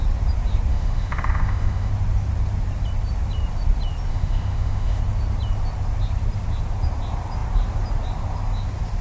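Outdoor ambience of small birds chirping, with short high notes repeating throughout over a low steady rumble, and one brief harsh, buzzy call about one and a half seconds in.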